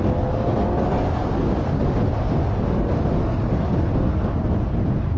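Steady wind rush on an outside-mounted camera at highway speed, over the low drone of a Camaro SS's V8 exhaust cruising.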